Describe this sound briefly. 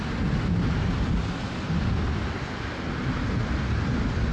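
Thunderstorm.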